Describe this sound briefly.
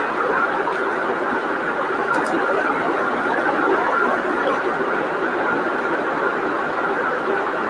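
Steady background noise from an open microphone, with a few faint clicks.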